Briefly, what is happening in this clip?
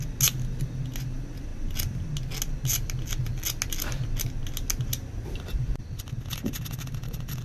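The tip of a metal hand tool scraping and scratching at the solder side of a circuit board in short, irregular strokes, over a low steady hum.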